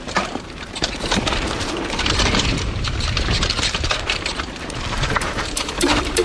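Downhill mountain bike riding a dirt trail: a constant low rumble with many clattering knocks and rattles as the bike goes over rough ground.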